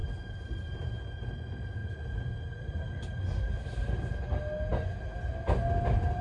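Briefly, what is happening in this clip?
ET127 series electric train pulling away and speeding up, heard from inside at the coupled end of the car: a slowly rising whine over a rumble that grows louder, with sharp clacks of the wheels over rail joints coming faster later on.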